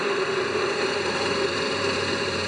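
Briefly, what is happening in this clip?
The traction-motor blower (ventilator) sound of an ESU LokSound XL V4.1 decoder, played through the loudspeaker of an LGB model of the Rhaetian Railway Ge 6/6 I Krokodil standing still: a steady whir with a constant whine.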